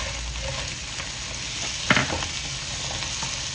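Shrimp sizzling in hot oil in a non-stick wok as they are stir-fried, a steady hiss, with the utensil knocking sharply against the pan twice, about one and a half seconds in and near the end.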